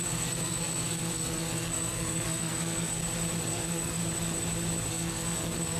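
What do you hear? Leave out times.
TX8 octocopter's eight 880 kV 3DR brushless motors spinning 10x4.7 APC slow-fly propellers, a steady multi-rotor hum with a thin high whine above it, heard from the onboard camera.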